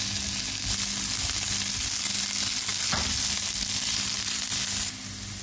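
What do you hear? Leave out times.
Zucchini strips sizzling in oil in a nonstick frying pan, stirred with a silicone spatula that gives occasional light taps against the pan.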